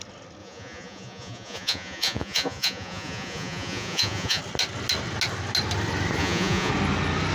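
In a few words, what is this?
hand tools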